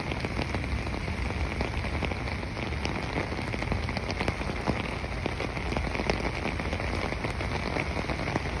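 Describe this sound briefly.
Steady patter of falling water: a continuous hiss dense with small drop-like ticks, with a steady high band of sound above it.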